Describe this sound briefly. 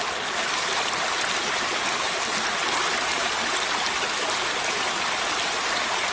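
Shallow rocky stream running over stones in small riffles: a steady, even rush of water, more splash than rumble, with no breaks.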